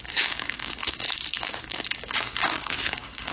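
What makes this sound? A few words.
card pack wrapper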